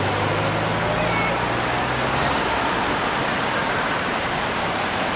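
Steady, loud roar of falling water from Niagara Falls, an even rushing hiss with no pauses. A low steady hum sits beneath it and stops about halfway through.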